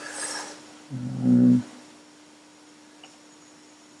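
A short low hum with an even, buzzy tone, lasting under a second, about a second in, over a faint steady hum.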